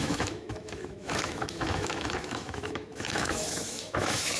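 Clear plastic packaging of a painting kit rustling and crinkling as it is handled, in a run of quick, irregular clicks and crackles.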